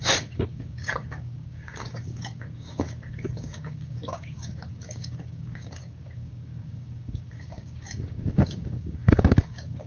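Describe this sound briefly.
A dog licking and chewing the last of its food out of a bowl.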